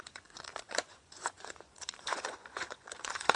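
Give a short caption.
Foil pouch crinkling in the hands while scissors snip across its top to cut it open.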